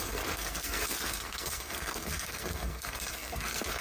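Plastic vacuum-bagging film crinkling irregularly as it is handled and folded into pleats by hand.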